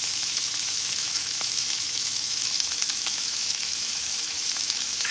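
Brussels sprouts, red onion and banana peppers sizzling in bacon fat in a skillet: a steady high hiss with faint scattered ticks.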